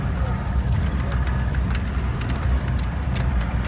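A vehicle driving over a rough dirt track, heard from inside the cab: a steady low engine and road rumble with occasional knocks and rattles as it goes over bumps.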